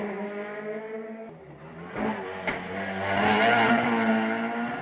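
Rally car engine receding at high revs after passing the corner. About one and a half seconds in, the engine of the next rally car rises as it approaches, with a couple of sharp bangs, and then fades again.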